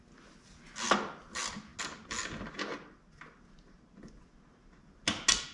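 Ratchet with a 13 mm socket working a bolt loose on the front of a stock Jeep TJ seat's frame: a run of about six short ratcheting strokes, then two sharp knocks near the end.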